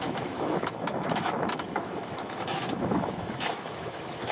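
Wind buffeting the microphone over lapping sea water, with scattered knocks and splashes as a rope-netted lobster pot is hauled up out of the water and over the side of a small boat.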